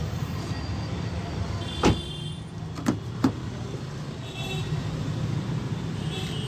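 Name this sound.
car door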